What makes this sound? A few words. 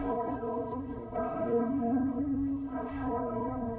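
bell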